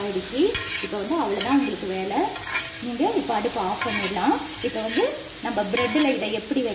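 Slotted steel spatula scraping and stirring scrambled egg on a hot iron dosa tawa, the egg sizzling throughout. The scrapes squeal, rising and falling in pitch, and the spatula taps the tawa sharply every second or so.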